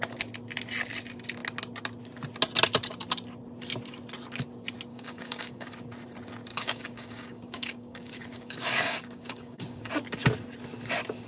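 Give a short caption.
Hands handling paper cash and plastic binder envelopes: a steady run of rustles, crinkles and light clicks.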